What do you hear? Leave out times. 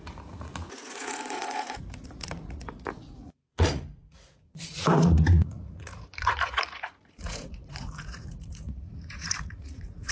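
Close-up kitchen sounds.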